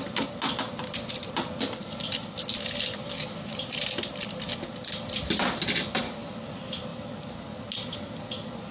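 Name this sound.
Lego bricks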